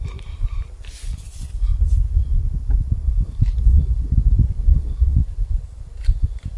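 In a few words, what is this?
rifle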